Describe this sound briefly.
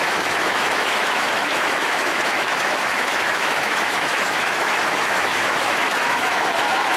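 Large audience applauding steadily.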